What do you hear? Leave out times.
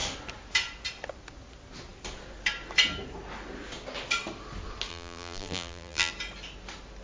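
Irregular light metallic clinks and knocks, a few with a brief ring.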